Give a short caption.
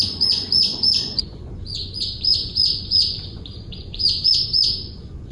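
Chicks peeping: runs of quick, high peeps, several in a row, with short pauses between the runs.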